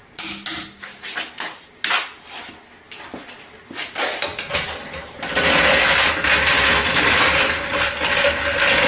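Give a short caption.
Metal clicks and clinks of a socket wrench on a pickup's wheel lug nuts as the wheels are tightened back on: a dozen or so short, sharp strokes, some with a brief low ring.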